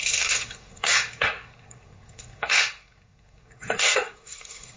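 A metal ladle clinking and tapping against a stainless steel pot as fish sauce is poured from a plastic bottle into the ladle and tipped into the pot: about five short, separate clinks and splashes, the loudest about four seconds in.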